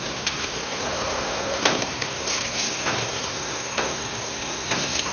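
Paper rustling with a few soft taps as sheets of paper are lifted, folded and laid down on a cutting mat, over a steady high-pitched whine.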